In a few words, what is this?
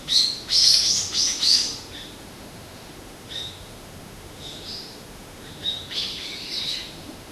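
bird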